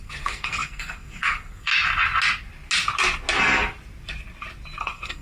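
Compression-gauge hose and its threaded adapter being moved and fitted into a spark-plug well of a Nissan CR12DE engine's aluminium valve cover: irregular metallic clicks, clinks and short scrapes.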